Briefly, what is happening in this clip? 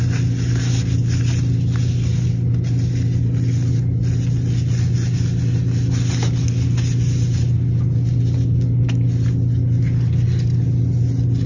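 Steady low hum of a running machine, with plastic gloves and a bowl being handled over it.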